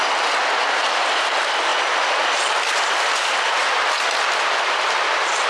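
Steady rushing noise throughout, with a cluster of sharp crackles and ticks around the middle as the RC crawler truck's rubber tyres roll over dry leaves and twigs.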